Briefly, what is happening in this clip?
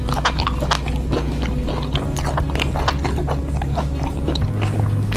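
A person eating crispy fried chicken: close chewing and biting with many irregular crisp crackles as the breaded coating is bitten and pulled apart.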